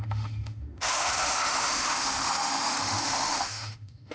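Electric screwdriver running for about two and a half seconds, backing out the last screw that holds a power transistor to a car amplifier's heatsink; its motor tone winds down as it stops, followed by a few light clicks.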